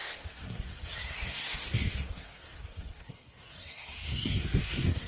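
Tamiya M02L radio-controlled car's electric motor whining up in pitch as it accelerates across concrete, twice, with a low rumble under each run.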